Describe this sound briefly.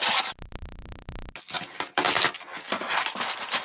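Scissors snip the seal tabs of a cardboard Lego box, making a few sharp clicks.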